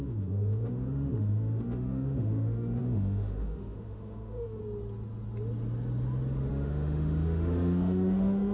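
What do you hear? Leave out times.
Turbocharged BMW engine on a chassis dyno, heard from inside the cabin. It revs up and drops back several times in quick gear changes.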